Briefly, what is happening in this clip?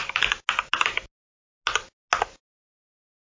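Typing on a mechanical keyboard.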